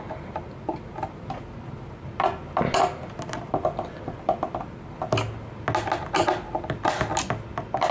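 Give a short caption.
Small screwdriver turning metal wing bolts into a carbon-fibre glider's wing and fuselage: two long runs of rapid clicking as the screws are driven, with scattered single taps and knocks of handling in between.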